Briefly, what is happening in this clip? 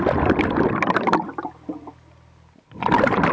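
Diver breathing underwater through a hookah-system regulator.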